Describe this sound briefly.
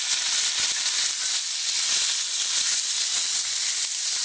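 Pieces of boiled oxtail and beef sizzling in hot oil with fried onion, garlic and tomato paste, being stirred in the pot with a plastic spoon: a steady, dense hiss with scattered small crackles.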